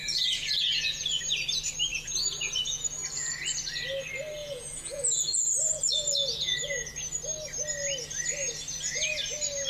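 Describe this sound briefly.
Dense chorus of many small birds chirping and singing, overlapping throughout.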